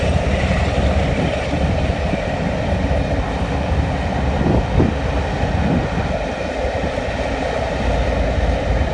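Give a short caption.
West Coast Railway Company diesel-hauled charter train passing: a heavy, steady locomotive engine rumble and the rolling of the coaches.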